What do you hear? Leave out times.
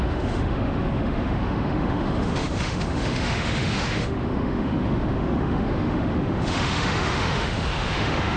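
Wingsuit flight airflow buffeting the camera's microphone: a loud, steady rumbling rush of wind.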